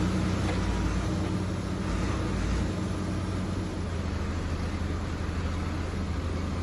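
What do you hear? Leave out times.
Heavy diesel earthmoving machinery working, the engine running hard throughout.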